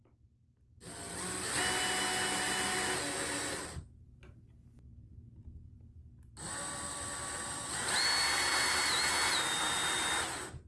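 Cordless drill-driver running twice, a few seconds each time with a steady whine, driving screws through a mounting plate into plastic wall anchors in a drywall ceiling. The second run steps up louder and higher in pitch partway through.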